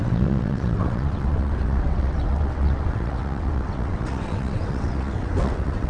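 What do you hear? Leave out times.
Vehicle engine noise.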